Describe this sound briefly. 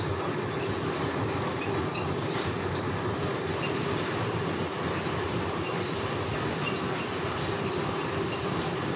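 Fabric checking machine running steadily with fabric feeding through it: a continuous mechanical din with a steady hum and fine, fast clattering.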